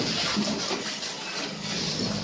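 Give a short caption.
Steel bricklaying trowel clinking and scraping against mortar and hollow clay bricks, with irregular sharp taps as bricks are set in place.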